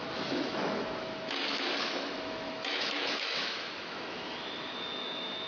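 Sharp metallic clicks from the foil-feed guide rods and rollers of a manual hot foil stamping machine being handled: two about one and a half seconds in, then three in quick succession about a second later. They sit over a steady hiss, and a faint high whine sets in near the end.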